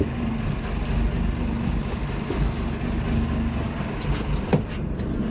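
Sport-fishing boat's engine running steadily under wind and water noise, with a sharp click about four and a half seconds in.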